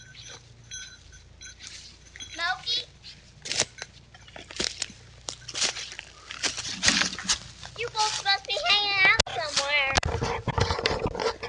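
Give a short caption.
Voices of a child and adults talking as they walk up through ferns and brush, with rustling, brushing footsteps, heard through a trail camera's microphone over its steady low hum.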